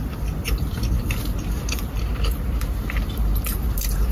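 A person chewing a mouthful of soft cake donut with the mouth closed: small, irregular wet clicks, fairly quiet, over a low steady hum.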